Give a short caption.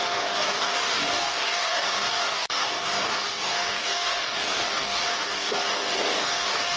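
Metal spoon stirring and scraping thick palm-fruit batter around a bowl, over a steady background hiss.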